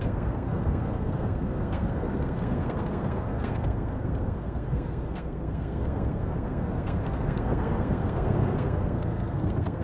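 Motorcycle running along the road while being ridden: a steady, dense rumble of engine and road noise, with a few sharp clicks scattered through.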